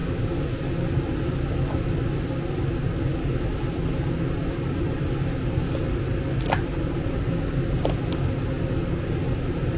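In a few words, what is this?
boiling water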